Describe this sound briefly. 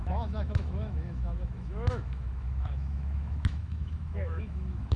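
A volleyball being struck by players' hands and forearms during a sand-court rally.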